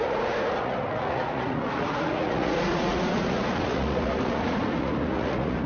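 Eurofighter Typhoon's twin Eurojet EJ200 turbofan engines: loud, steady jet noise as the fighter flies its display.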